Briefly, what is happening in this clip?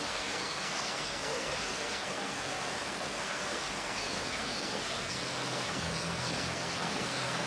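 Running water hissing steadily.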